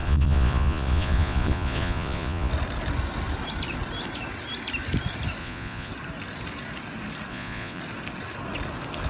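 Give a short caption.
Bicycle rolling along a paved path.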